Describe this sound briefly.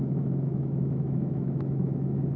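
Helicopter cabin noise in flight: a steady low drone from the rotor and engine under a wash of rushing air noise.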